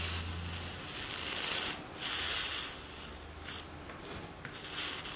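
Soldering iron melting 60/40 solder along a copper-foiled stained-glass seam, the flux sizzling softly in a hiss that comes and goes, with a few faint ticks.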